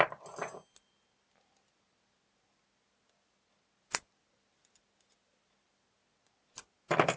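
Small metal parts clicking and clattering as an ABUS XP1 lock cylinder is handled with pliers and its key: a short clatter with a brief metallic ring near the start, a single sharp click about halfway, and another short clatter near the end.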